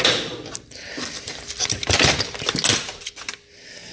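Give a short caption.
A steel rolling tool chest drawer is opened and rummaged through: a string of clicks, clinks and clatters of loose parts and cans.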